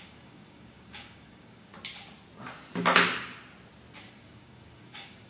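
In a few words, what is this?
ticking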